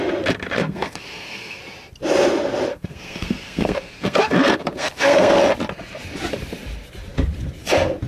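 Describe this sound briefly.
Someone blowing up a latex balloon by mouth.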